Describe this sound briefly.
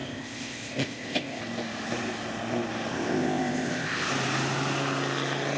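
Land Rover Defender 90's Td5 five-cylinder turbodiesel driven hard on a dirt track, its pitch rising and dropping back several times as it accelerates and lifts off.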